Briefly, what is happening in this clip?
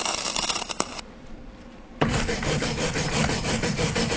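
Wire-feed welding arc from a Vulcan OmniPro 220 running .035 wire, crackling as beads are laid on steel square tube. Three welds.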